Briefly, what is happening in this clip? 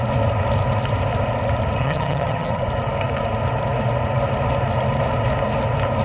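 Steady rush of wind and tyre noise on a bicycle-mounted camera's microphone while riding a road bike.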